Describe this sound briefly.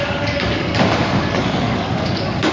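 Ball hockey game sounds.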